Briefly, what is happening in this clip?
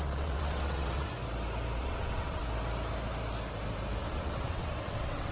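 Sonalika DI 750 III tractor's diesel engine running under load as it pulls a trolley heaped with soil.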